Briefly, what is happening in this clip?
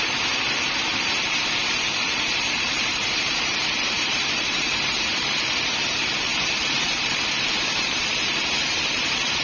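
Band sawmill running steadily, its blade ripping lengthwise through a trembesi (rain tree) log.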